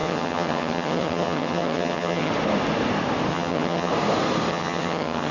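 Water gushing from a fire hydrant broken off by a car, a steady unbroken rush.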